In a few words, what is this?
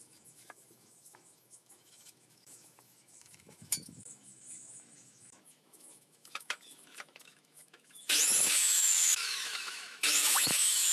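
miter saw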